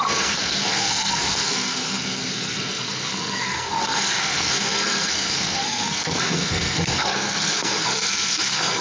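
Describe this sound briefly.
Masala and chickpeas sizzling in oil in a steel karahi, stirred with a metal ladle that clinks sharply against the pan a few times.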